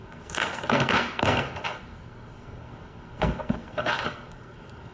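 Sharp clicks and knocks of makeup containers being handled and set down on a table, in two short clusters: a quick run of clatters from about half a second to two seconds in, then a few more near three and a half seconds.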